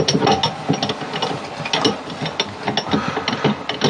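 Metal parts at the end of a wood lathe's headstock spindle being turned and fitted by hand: a run of irregular metallic clicks and ticks, thickest in the first second.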